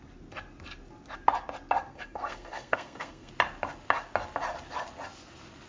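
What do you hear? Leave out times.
Wooden spoon stirring thick gochujang sauce in a nonstick frying pan.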